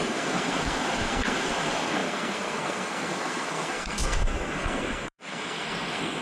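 Steady rush of a swollen river flowing past. A few knocks, like handling of the camera or gear, come about four seconds in, and the sound cuts out for an instant just after five seconds.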